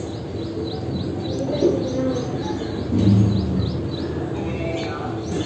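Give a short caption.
Small birds chirping in quick, repeated short calls in the background while fingers work through hair.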